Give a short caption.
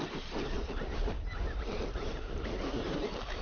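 Radio-controlled off-road buggy scrabbling up a steep loose-gravel slope, its tyres spinning and throwing grit and stones.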